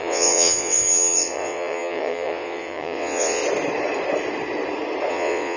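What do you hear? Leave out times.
Indian Railways passenger coaches rolling past at speed: a steady rumble and clatter of wheels on rail.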